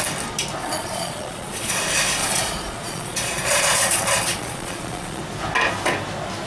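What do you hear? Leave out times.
Crisp fried noodles rustling and crackling as they are handled and dropped from a plate into a glass bowl, in several separate bursts.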